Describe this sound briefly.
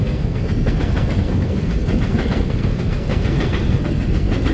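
Freight train passing close.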